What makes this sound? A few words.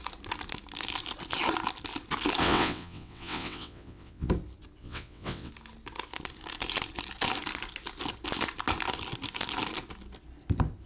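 card pack wrapper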